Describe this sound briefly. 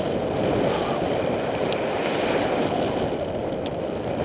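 Mountain bike tyres rolling fast over loose stone and gravel on a downhill trail, a steady rushing noise with wind on the microphone and a few sharp clicks and knocks from the bike.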